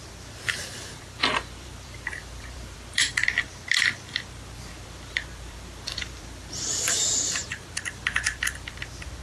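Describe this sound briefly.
Plastic Lego bricks clicking and clacking as they are handled and pressed together, in irregular sharp clicks with a few brief rustles.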